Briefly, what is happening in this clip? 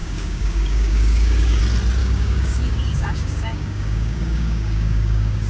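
Engine and road noise heard from inside a moving Hyundai van's cabin.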